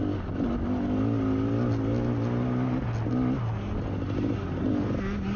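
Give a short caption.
Motocross bike engine running hard, its pitch rising and falling again and again as the throttle is worked.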